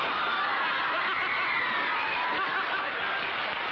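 Several people laughing and shouting together in a continuous jumble of voices, with a high voice cutting through in the middle.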